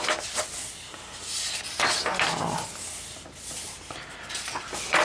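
Pages of a paperback coloring book being turned by hand: a few short paper swishes, near the start, about two seconds in and about five seconds in.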